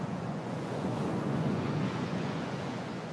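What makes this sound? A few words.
surf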